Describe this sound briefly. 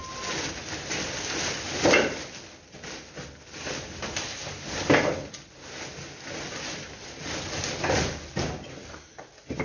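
Demolition debris being loaded into woven plastic bulk bags: the bag fabric rustles and crackles while broken boards and rubble knock and clatter irregularly, with one heavier low thump late on.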